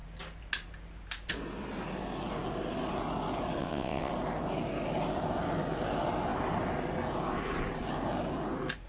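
Handheld torch flame running steadily for about seven seconds as it is played over wet poured acrylic paint, then cutting off suddenly. Two sharp clicks come just before the flame starts, and another click near the end.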